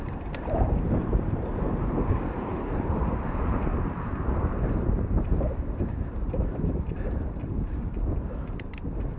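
Wind rushing over the microphone of a camera riding on a moving bike, a loud, steady rumble with the bike's road noise underneath.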